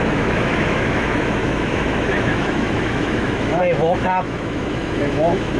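Toyota Hilux pickup truck idling at close range, a steady engine noise, with a few short spoken words over it about two thirds of the way in.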